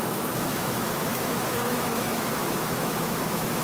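Honeybee swarm buzzing, a faint steady hum.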